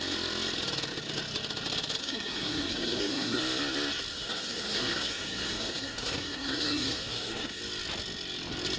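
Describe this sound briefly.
Twinshock motocross bike engine racing on a dirt track, its pitch rising and falling again and again as the throttle is opened and shut through the corners, with a steady rush of wind over it.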